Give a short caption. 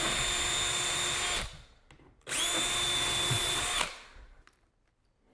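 Makita cordless drill with a self-centering bit, boring pilot holes into the wooden door jamb through the screw holes of a pocket-door strike plate.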